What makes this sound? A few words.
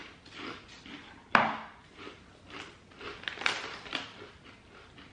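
snack crunching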